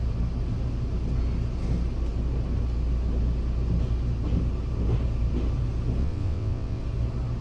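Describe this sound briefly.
Steady low rumble of a CPTM series 8500 electric train heard from inside the car as it runs along the line, with a faint steady tone and a few light clicks.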